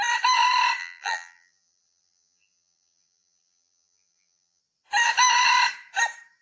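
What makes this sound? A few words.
junglefowl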